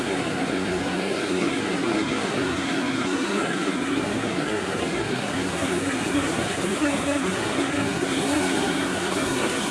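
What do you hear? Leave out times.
Rice combine harvester engines running steadily under load, a constant low drone that holds the same pitch throughout.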